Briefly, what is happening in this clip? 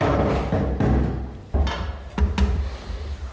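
Metal parts being handled: a few clunks and scraping knocks as a brass front plate with two projector lenses is fitted onto a magic lantern.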